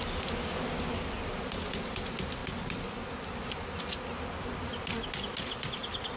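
A mass of honeybees buzzing steadily around an open hive as a package of bees is shaken in. Two quick runs of sharp raps cut through the hum, a few seconds apart, as the plastic package box is knocked to dislodge the last clump of bees.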